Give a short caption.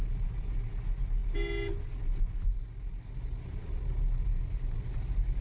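Steady engine and road rumble inside a moving car's cabin.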